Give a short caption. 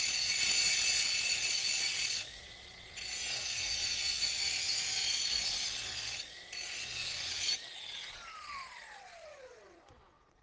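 Angle grinder starting up and grinding the edge of a steel blank clamped in a vise, squaring it up: three long passes of the wheel on the metal, with the motor's steady whine between them.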